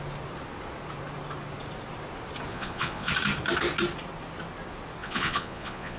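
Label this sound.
keyboard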